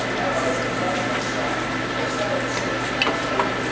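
A 1902 belt-driven shaper, built with a belt-shifting 'jumping belt' reversing mechanism, running and planing a small piece of cold-rolled steel: a steady mechanical hum and hiss, with a few light clicks near the end.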